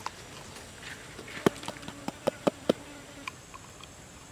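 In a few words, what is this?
insects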